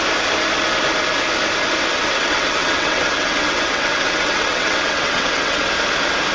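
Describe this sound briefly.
A 1998 Ford Taurus 3.0 litre 24-valve V6 idling steadily with a buzz mixed in, a noise the owner hears only while the engine is cold and cannot locate.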